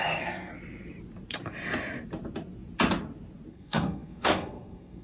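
Timer dial of a Kenmore laundry center's dryer being turned by hand, clicking four separate times, the last three the loudest.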